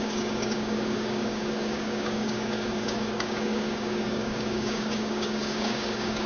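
Steady electrical hum with a few faint, scattered ticks, heard while a soldering iron works solder onto circuit-board pins.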